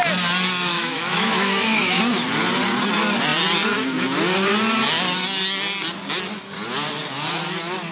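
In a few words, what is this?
motocross bike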